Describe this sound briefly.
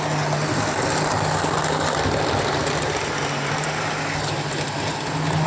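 Model railway trains running on the layout.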